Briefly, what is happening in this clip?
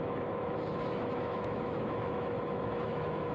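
Hopper concrete batching plant running: a loud, steady mechanical din from its motors and aggregate-handling gear.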